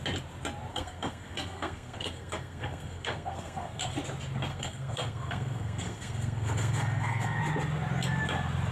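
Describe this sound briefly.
Irregular metallic clicks and taps of hand work under the rear of an SUV.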